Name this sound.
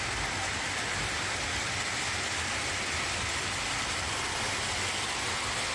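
toy train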